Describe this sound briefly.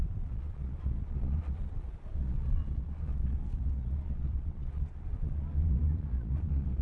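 Wind buffeting the microphone outdoors.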